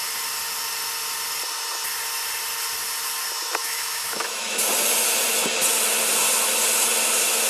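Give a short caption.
Sandblasting cabinet: the blast gun's steady hiss of air and abrasive media stripping old paint off a pressed-steel toy truck cab.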